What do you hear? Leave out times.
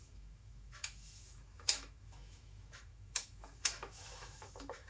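Scattered light clicks and taps of plastic filter parts being handled while a greased O-ring is seated in a reverse osmosis filter housing.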